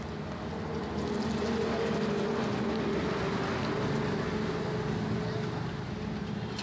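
Mahindra 585 DI tractor's four-cylinder diesel engine running steadily. The sound swells louder from about half a second in and eases back down over the next few seconds. A single short click comes near the end.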